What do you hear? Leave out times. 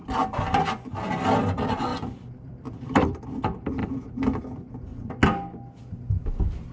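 Handling noise as a kitchen faucet's pipe is dropped into place.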